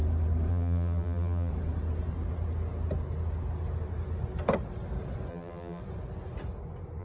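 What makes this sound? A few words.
rumble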